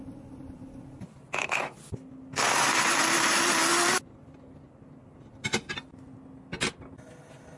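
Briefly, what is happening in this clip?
Kitchen handling sounds: a string of sharp clicks, knocks and clatters as containers and utensils are set down and moved.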